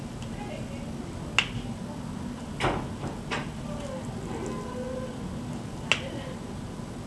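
Four sharp clicks and taps, irregularly spaced, from a hand pressing down on a folded paper origami frog.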